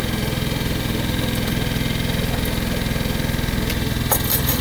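Boat engine idling steadily with an even, rapid pulse; a few sharp clicks sound near the end.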